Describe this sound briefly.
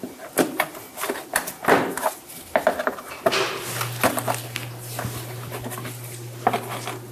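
Plastic push-pin clips being pried out of a Ford Fusion's plastic front inner fender liner with a trim tool, and the liner being worked loose: irregular clicks, snaps and plastic rustling.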